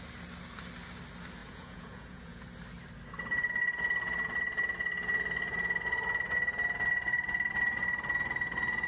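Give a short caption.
Tracked borehole drilling rig running while it drills a deep heat pump borehole.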